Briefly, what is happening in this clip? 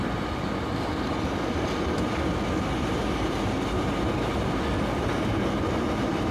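Train passing on the tracks: a steady rumble of wheels on rail.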